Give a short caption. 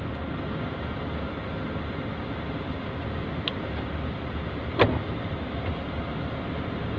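Steady engine and road noise inside a truck cab moving slowly.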